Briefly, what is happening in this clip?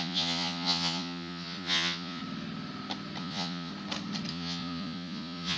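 Small plastic toys clicking and clattering as they are picked out of a plastic storage box and set into a clear plastic egg tray: irregular sharp taps, sometimes several in quick succession, over a steady low hum.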